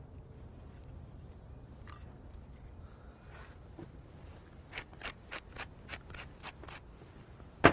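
Wooden pepper mill being twisted, a run of about nine short grinding crunches, then near the end one sharp, loud knock as the mill is set down on the counter.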